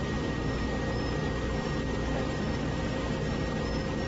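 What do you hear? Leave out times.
Graphite pencil shading on drawing paper: faint, steady scratching, with a faint steady hum beneath it.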